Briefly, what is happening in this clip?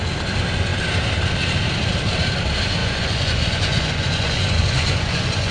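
TrackMaster motorized Thomas toy train running on plastic track, its small electric motor and gears whirring steadily, with a few sharp clicks.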